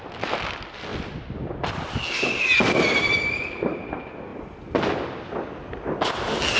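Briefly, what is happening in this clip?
Weco Night Howler firework battery firing 25 mm titanium howler shots over a steady hiss and crackle. There are three fairly deep-toned howls.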